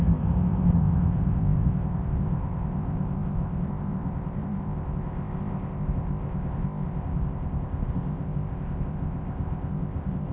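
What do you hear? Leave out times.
Engine and road noise of a 2019 Bentley Continental GT heard from inside the cabin while driving.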